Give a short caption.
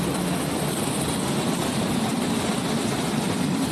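Corn flakes production line machinery running: a loud, steady mechanical noise with a hiss on top, whose tone shifts slightly a couple of times.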